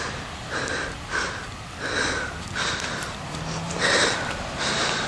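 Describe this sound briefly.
Close breathing or sniffing at the microphone.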